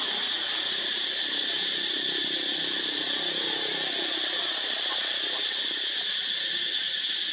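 Steady, high-pitched drone of a forest insect chorus, unbroken and at an even level.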